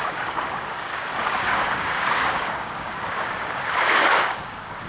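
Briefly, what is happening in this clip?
Small waves breaking gently on a sandy beach, recorded at very close range.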